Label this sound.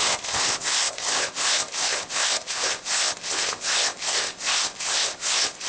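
crosscut saw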